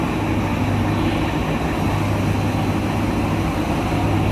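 Heavy diesel engine of a UD Trucks Quester GWE 370 tractor unit running steadily, a constant low drone with a deep hum, inside a ship's enclosed vehicle deck.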